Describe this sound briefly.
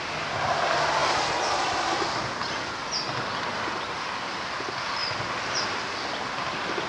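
Swallows calling with short, high chirps scattered throughout, over a steady rush of wind noise on the microphone.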